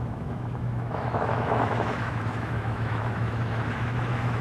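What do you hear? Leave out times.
A car driving past on a snow- and slush-covered road, its tyre noise swelling as it comes near and easing as it goes away, over a steady low hum.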